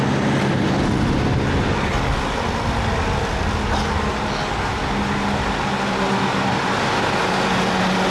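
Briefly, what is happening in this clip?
Engine of the vehicle pulling a hayride wagon, running steadily at low speed under the rumble and rattle of the moving ride.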